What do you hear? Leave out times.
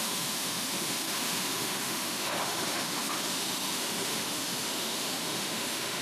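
Butter sauce sizzling and bubbling in a small wok over a gas burner, a steady hiss. A wooden spatula stirs and scrapes the pan in several short spells.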